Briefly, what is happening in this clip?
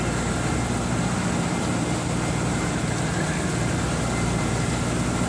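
Skoda W 200 HB CNC floor boring mill cutting a metal block: a steady machining noise made of a low drone and a continuous high whine.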